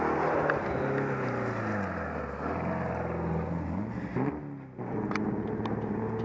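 Saab 96 rally car driving flat out past on a gravel stage. The engine note falls in pitch as it goes by, then revs up sharply and cuts out briefly around four and a half seconds in before pulling away.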